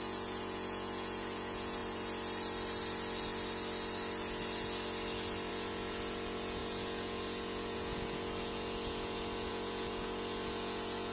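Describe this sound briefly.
Airbrush spraying paint with a steady hiss, in two spells.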